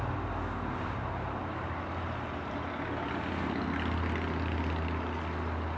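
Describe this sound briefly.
A steady low hum over a rushing noise.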